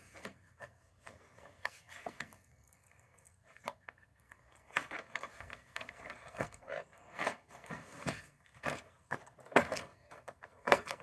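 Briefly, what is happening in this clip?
Hands handling a cardboard toy display and small plastic toy pieces.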